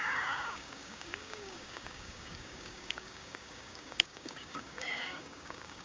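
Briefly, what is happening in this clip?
Goats bleating.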